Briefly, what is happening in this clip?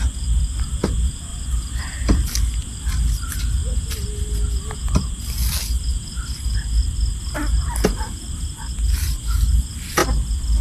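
Crickets chirping at night: several steady high-pitched trills, one pulsing quickly, over a low rumble on the microphone, with scattered sharp clicks.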